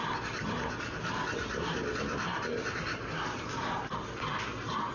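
American bully dog panting in quick, even breaths.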